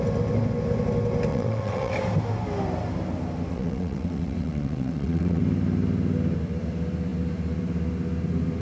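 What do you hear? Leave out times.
Off-road vehicle's engine running steadily as it drives along a dirt trail, heard from inside its cab.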